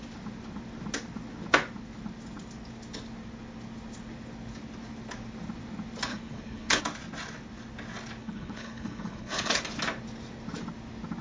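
Handling clicks and light knocks as a ducted-fan unit is pushed and turned in the model jet's fuselage, with its wires moved about; the loudest knock comes about one and a half seconds in and a cluster of clicks near the end. A faint steady low hum runs underneath.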